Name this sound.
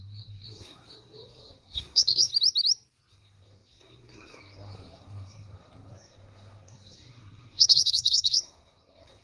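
minivet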